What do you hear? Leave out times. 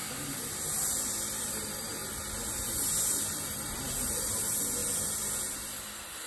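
Steady hiss of escaping steam from a steam engine.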